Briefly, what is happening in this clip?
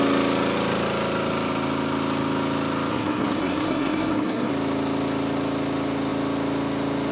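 Riverboat engine running steadily under way.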